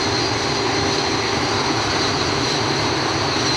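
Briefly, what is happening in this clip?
Red Arrows BAE Hawk T1 jets' Adour turbofan engines running at taxi power, a steady high-pitched turbine whine over a constant jet rush.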